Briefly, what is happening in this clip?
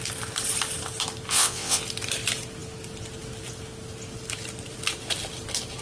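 A small snack packet of almonds crinkling and tearing as it is opened and handled.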